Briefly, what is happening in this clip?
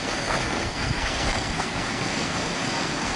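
Rushing, turbulent floodwater of a muddy river in spate churning past a bridge pier, a steady noisy rush.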